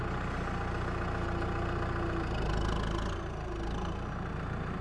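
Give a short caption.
Kubota M6040SU tractor's diesel engine running steadily under load while it pushes its front blade and pulls a disc plough through brushy soil.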